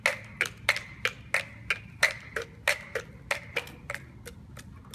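Child's plastic dress-up high heels clacking on wet concrete with each step, a steady walking rhythm of about three sharp clicks a second that grows fainter near the end.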